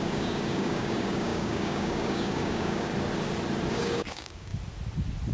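Steady mechanical hum with faint held tones, cutting off abruptly about four seconds in, after which only a faint, uneven low rumble remains.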